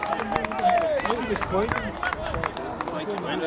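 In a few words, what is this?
referee whistle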